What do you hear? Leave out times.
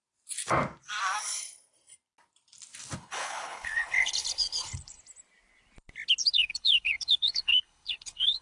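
Chef's knife slicing through white button mushrooms and knocking down onto a wooden cutting board, about a dozen separate chops at an uneven pace.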